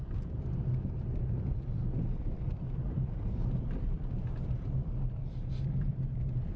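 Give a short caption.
Car driving on a rough dirt track, heard from inside the cabin: a steady low rumble of engine and tyres with scattered small knocks as it jolts over the bumps.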